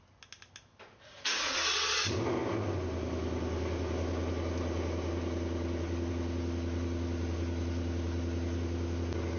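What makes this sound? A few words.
car engine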